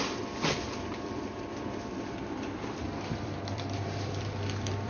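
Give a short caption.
Plastic bag crinkling, with small clicks and knocks, as goods are handled and packed by hand.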